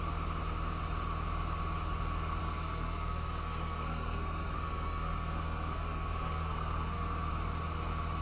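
Cessna 150's four-cylinder Continental O-200 engine and propeller heard from inside the cabin in cruise: a steady, unchanging drone with a constant high tone riding over it.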